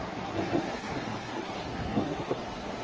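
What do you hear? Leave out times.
Ocean surf breaking and washing up a sandy beach, a steady rushing noise, with wind buffeting the microphone in frequent short low gusts.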